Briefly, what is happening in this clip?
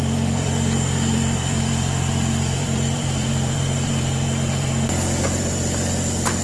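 An engine idling steadily, with a constant low hum and a faint high whine.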